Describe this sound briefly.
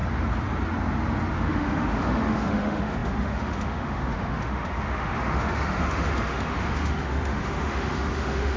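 Road traffic.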